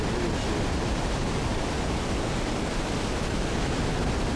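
Ocean surf breaking and washing in shallow water close by: a steady, loud rush of noise with a heavy low rumble, likely mixed with wind on the microphone.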